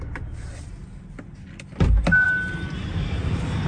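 Hyundai Tucson's bonnet release pulled from inside: a few light clicks, then the bonnet latch pops with a sudden thud about one and a half seconds in. It is followed by a second click and a short steady beep.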